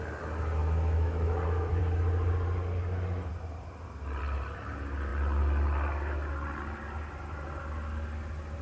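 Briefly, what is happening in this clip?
Road traffic: a low engine hum with two swells of tyre noise.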